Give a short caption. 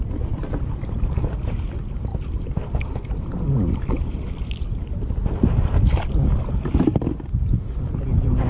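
Wind buffeting the microphone and water splashing against the side of an inflatable boat, with a few brief faint voices.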